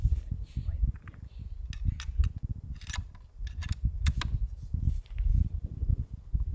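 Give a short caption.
Sharp metallic clicks and clacks of a bolt-action rifle being handled as the bolt is worked and a round chambered, over steady wind rumble on the microphone.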